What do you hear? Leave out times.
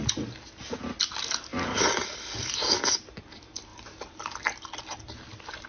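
Close-miked eating sounds: lip smacks, bites and wet chewing.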